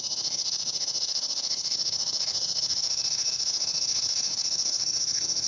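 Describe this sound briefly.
P-SB11 spirit box (dual sweep frequency radio scanner) sweeping through radio channels, giving out a steady high static hiss with a fast flutter and no clear voice in it.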